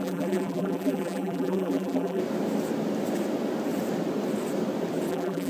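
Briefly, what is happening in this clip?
Wooden pencil sketching on paper in light strokes over a steady hiss.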